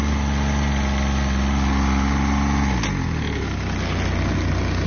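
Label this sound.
outboard motor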